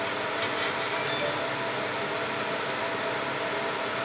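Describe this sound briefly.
Steady hum of a fiber laser marking machine's cooling fan, with a few faint ticks now and then.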